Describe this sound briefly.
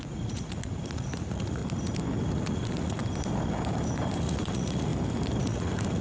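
Wetland night ambience: a steady chorus of insects and frogs.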